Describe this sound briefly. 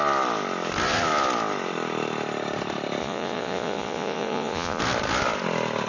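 Old Stihl chainsaw ripping hard marsawa batu timber lengthwise into beams.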